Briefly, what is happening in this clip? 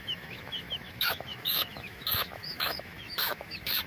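Young chicks peeping faintly as they forage.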